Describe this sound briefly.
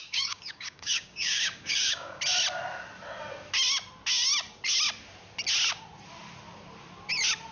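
Juvenile long-tailed shrike (cendet) giving its begging call ('loloan').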